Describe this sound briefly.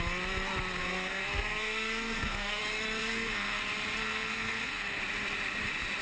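Shifter kart's two-stroke engine heard from on board at racing speed, its pitch climbing and dropping back again and again as it revs up through the gears and slows for the corners.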